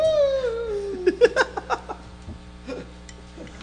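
A person's voice drawing out a high, meow-like 'ooh' that jumps up in pitch and slowly slides down over about a second, followed by a few short clicks; faint overall, with near quiet in the second half.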